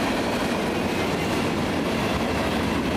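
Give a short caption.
Cars of a long mixed freight train rolling past close by: a steady, unbroken noise of steel wheels on rail as boxcars, hoppers, gondolas and tank cars go by.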